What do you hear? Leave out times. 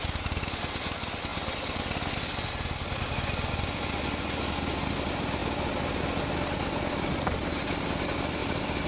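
Sawmill saw running steadily and cutting a slab of teak, a constant machine drone under the hiss of the blade in the wood.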